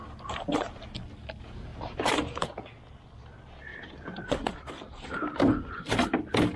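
Irregular knocks and clatter, sparse at first and coming thicker and louder from about four and a half seconds in.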